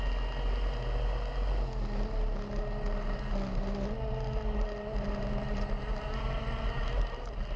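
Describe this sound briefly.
Kart engine heard from on board at racing speed.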